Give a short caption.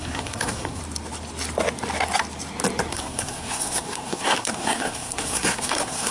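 Small scattered clicks and taps of a micro screwdriver and wire ends against the plastic push-in terminal block of a vacuum's control board as the motor wires are released.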